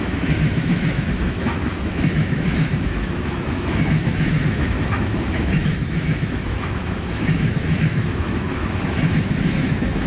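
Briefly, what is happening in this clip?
Freight train's container cars rolling past at speed.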